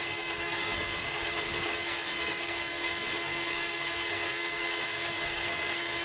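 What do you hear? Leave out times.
Cordless drill running at a steady speed, its bit grinding into glass under a trickle of hose water, with a steady whine.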